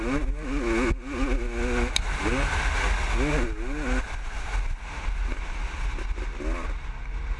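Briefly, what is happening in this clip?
Honda CR500's two-stroke single-cylinder engine revving up and falling back over and over as it is raced around a motocross track. Heard from the rider's helmet over a steady low rumble.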